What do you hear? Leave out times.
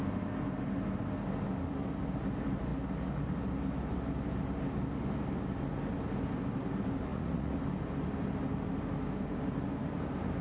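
PESA Link (DB class 633) diesel multiple unit running at speed, heard from inside: a steady engine drone and running noise.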